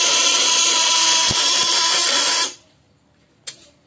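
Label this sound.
power inverter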